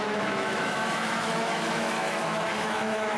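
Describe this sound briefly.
Several IMCA Sport Compact race cars' four-cylinder engines running at once on a dirt oval, their pitches overlapping and rising and falling as they rev and ease off, over a steady low drone.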